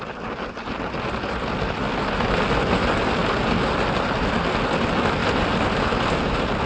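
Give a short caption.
Rain pelting the roof and windshield of a minivan, heard from inside the cabin.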